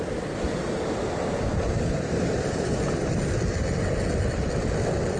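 Steady rush of wind on the microphone mixed with surf breaking against the rocks.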